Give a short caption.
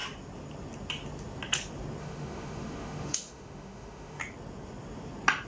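Short, sharp sticky clicks and pops, about seven of them spread irregularly, as clear slime and glitter glue are squeezed from a tube and pressed with the fingers, over a faint steady hum.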